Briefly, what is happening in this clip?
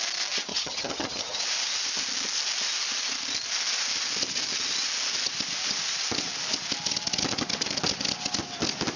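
Aerial fireworks going off in rapid succession: a dense, sizzling crackle of bursting stars punctuated by sharp bangs.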